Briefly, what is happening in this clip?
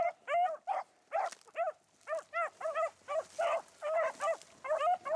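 Beagle hounds baying on a rabbit's track: a rapid, nearly unbroken chorus of ringing barks.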